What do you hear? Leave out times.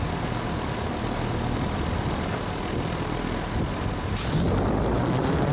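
DJI F450 quadcopter's four electric motors and propellers.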